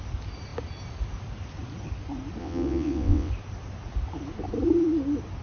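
A fluffy black chicken making two low, wavering murmuring calls, each about a second long, a couple of seconds apart.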